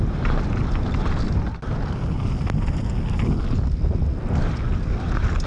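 Wind rushing over the microphone of a camera mounted on a mountain bike descending fast on a loose dirt and gravel trail, mixed with rolling tyre noise and a few sharp rattling clicks from the bike.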